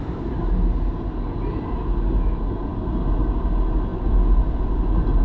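Stadler Variobahn light-rail tram running along its track, heard from inside the driver's cab as a steady rumble with a low hum.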